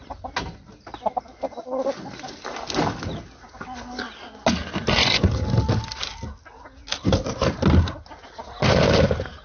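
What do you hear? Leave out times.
Chickens clucking on and off, with a few sharp knocks in between.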